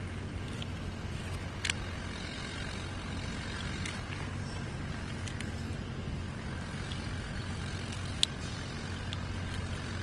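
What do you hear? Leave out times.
Pruning shears snipping through garlic roots: a few sharp, separate snips spread over the stretch. Behind them a distant engine runs with a steady low hum.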